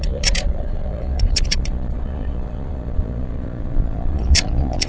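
In-cabin engine and road noise of a Toyota 86 cruising steadily: a low, even rumble from its flat-four with no sharp revving. Several sharp clicks come through, from the microphone rattling on its rear-view mirror mount.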